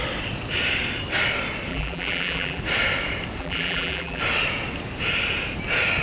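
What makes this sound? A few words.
breathing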